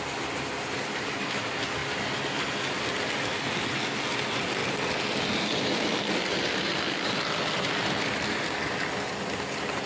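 OO scale electric model train (red steam-outline locomotive and coaches) running past on a curve: a steady whirring rumble of motor and wheels on the track that grows louder as it approaches, peaks about five and a half to seven and a half seconds in as the train passes, and then eases off.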